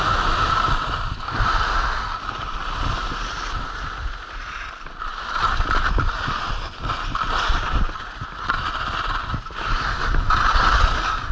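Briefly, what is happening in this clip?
Skis scraping and carving over firm snow, swelling and fading with the turns, with wind rumbling on the camera's microphone.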